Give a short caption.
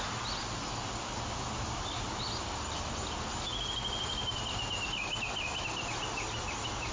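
Steady background hiss with bird and insect chirping.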